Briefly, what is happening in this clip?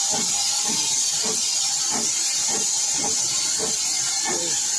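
Steam tank locomotive Austin No. 1 hissing loudly and steadily with steam escaping.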